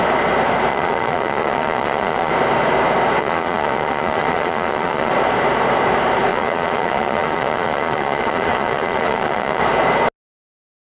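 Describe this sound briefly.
A chiller running: a steady mechanical hum and hiss with a thin, steady whine.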